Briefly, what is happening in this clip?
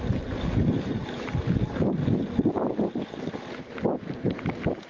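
Wind buffeting the microphone while a mountain bike rolls over a dirt and gravel track, with tyre noise and frequent short rattles as it goes over bumps.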